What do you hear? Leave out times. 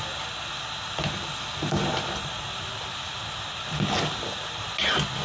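A pot of thick ogbono soup simmering and being stirred with a spoon: irregular soft plops and bubbling with light clicks of the spoon against the pot.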